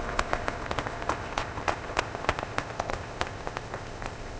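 Audience applauding, the clapping thinning out and stopping a little after four seconds in.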